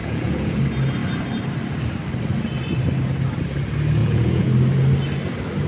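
A low, steady engine hum over general harbour noise. A higher held tone comes in near the end.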